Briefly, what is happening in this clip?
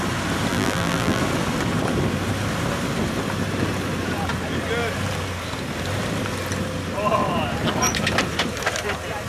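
Lifted Jeep Wrangler TJ's engine running at low revs as it crawls up a steep rock slab, under heavy wind noise on the microphone.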